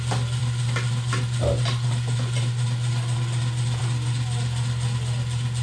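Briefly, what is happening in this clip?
A steady low hum, like a motor or appliance.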